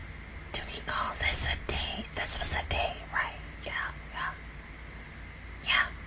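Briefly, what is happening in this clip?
A woman whispering to herself in short, quiet bursts.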